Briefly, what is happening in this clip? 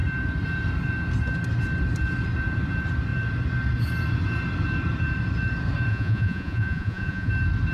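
Union Pacific double-stack container freight train rolling through a grade crossing: a steady low rumble of the passing cars with a thin, steady high-pitched whine over it, heard from inside a car.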